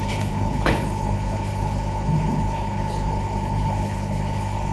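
Steady low electrical hum with a thin, steady high-pitched whine over it, and a single sharp click about a second in.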